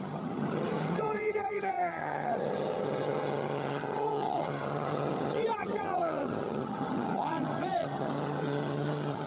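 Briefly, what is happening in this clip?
Small racing engines revving up and easing off again and again as the racers pass and slow after the finish, over a steady engine drone.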